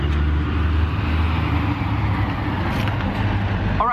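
Diesel engine of a cement mixer truck running as it drives past, a steady low rumble over road traffic noise.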